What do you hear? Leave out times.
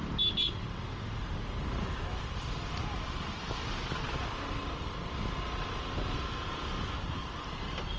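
Motorcycle riding through city traffic: steady engine and wind rumble on the onboard mic.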